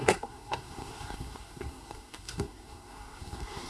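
A few light metallic clicks and ticks from the hinged handle of a Hexagon sewing machine's hand crank being moved while its hinge points are oiled. They come more often in the first half and thin out later.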